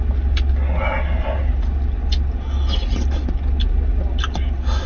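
A plastic spoon clicking and scraping against a plastic food tub while someone eats stew, with scattered sharp ticks and a short rustle about a second in. A steady low hum runs underneath.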